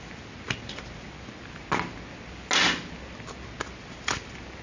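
Small plastic toy capsule being handled and pulled apart: a few sharp plastic clicks and snaps, the loudest about two and a half seconds in.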